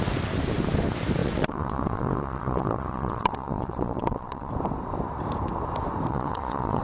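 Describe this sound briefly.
Wind buffeting the microphone over surf breaking on rocks, a loud steady rumbling wash.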